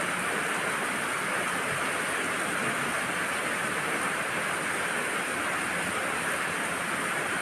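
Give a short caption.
Heavy rain pouring steadily onto a wet road and pavement, an even, unbroken hiss.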